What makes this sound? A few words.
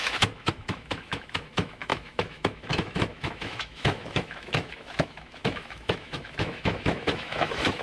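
food smashing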